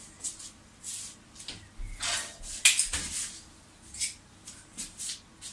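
Hands handling and twisting insulated hookup wires together: a run of short rustles and scrapes, with one sharp click about three seconds in.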